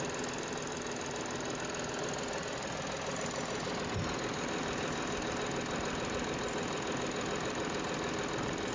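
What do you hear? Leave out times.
2007 Lexus IS250's 2.5-litre V6 engine idling steadily, with no revving.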